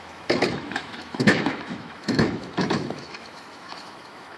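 Kick scooter clattering on concrete: four sharp knocks over about three seconds, then only background noise.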